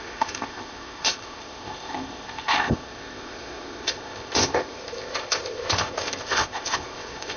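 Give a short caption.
Small hard clicks and taps of a diecast toy car's metal base, wheels and a thin metal tool being handled and fitted together.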